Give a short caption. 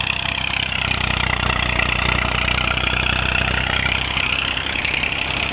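Massey Ferguson 240 tractor's three-cylinder diesel engine running steadily, driving a wheat thresher through its PTO shaft.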